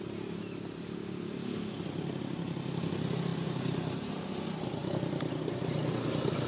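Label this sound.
motor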